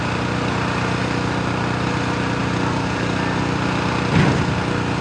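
Forklift engine running steadily at low speed while it moves a trailer axle into position, with a brief louder sound about four seconds in.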